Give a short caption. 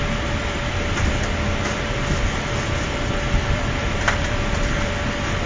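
Steady machinery hum with a faint steady tone, and a few light clicks and taps scattered through it as cremated bone fragments are picked through by gloved hand on a stainless steel tray.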